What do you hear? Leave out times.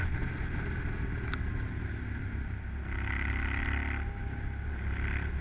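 Motorcycle engine pulling away and accelerating through the gears while being ridden at road speed. Its pitch rises and falls back at each upshift, several times over.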